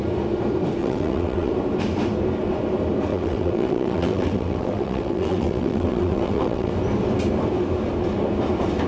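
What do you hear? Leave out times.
Electric train running, heard from inside the car: a steady rumble and hum, with occasional faint clacks of the wheels over rail joints.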